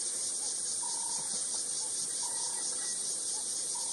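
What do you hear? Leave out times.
Steady high-pitched insect chorus, like cicadas or crickets, buzzing without a break.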